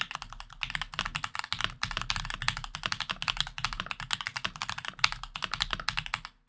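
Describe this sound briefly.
Fast, continuous typing on a Discipline v2 mechanical keyboard with JWK H1 linear switches lubed with 205g0 and Staebies stabilizers.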